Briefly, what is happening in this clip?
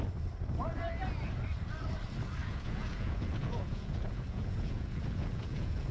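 Wind buffeting the camera's microphone as a track bike is ridden at racing speed, a loud, steady rumble.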